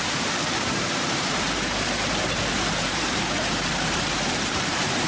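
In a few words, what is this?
rain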